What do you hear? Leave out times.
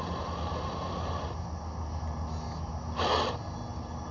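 Traxxas TRX-4 RC crawler winching itself out over rocks: the small electric winch and drivetrain whirr in stretches over a low steady hum.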